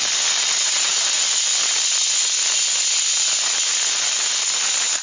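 Aluminium pressure cooker whistling: steam rushing out past the weight valve in a loud, steady hiss that cuts off suddenly about five seconds in. It is the cooker's second whistle, the sign that it has come up to full pressure.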